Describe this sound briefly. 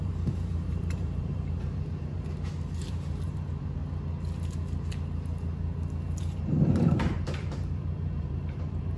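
Hands handling a rubber stern-drive bellows and its metal clamp on an aluminium gimbal housing, making faint clicks and rubbing.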